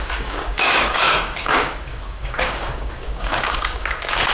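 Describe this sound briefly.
Irregular clinks and crunching knocks of hard objects.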